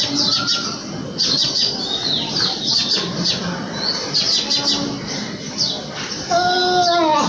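Two cats in a standoff: a low, drawn-out yowl with a wavering pitch, strongest about six and a half seconds in, with fainter growls earlier, over steady chirping of small birds. A loud noisy burst breaks out right at the end as the cats close in.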